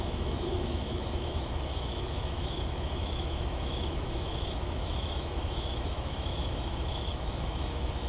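Crickets chirping in a steady night chorus, swelling and fading about twice a second, over a steady low rumble.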